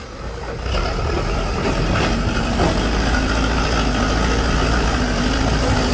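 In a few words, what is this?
backhoe loader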